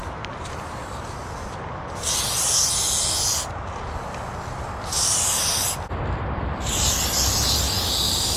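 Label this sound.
spray can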